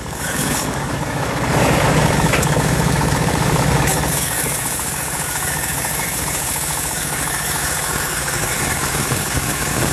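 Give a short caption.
Homemade engine-driven bandsaw mill running steadily, its band blade sawing lengthwise through a log: a steady engine hum under a cutting hiss.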